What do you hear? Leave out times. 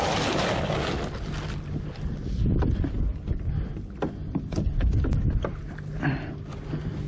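Handling noise on a plastic fishing kayak: irregular knocks, scrapes and rustling as an insulated fish bag packed with bagged ice is opened and a freshly caught skipjack tuna is handled over it.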